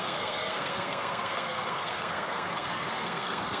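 Many members of parliament applauding, a dense steady clatter of hands, with faint voices underneath.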